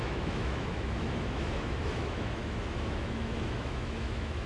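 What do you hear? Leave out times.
Ambience of a busy subway terminal.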